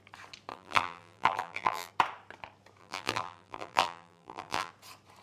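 Chef's knife chopping bars of dark chocolate on a wooden cutting board: a run of sharp, irregular chops, about two or three a second.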